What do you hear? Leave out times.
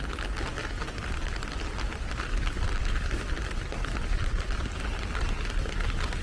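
Rain falling steadily.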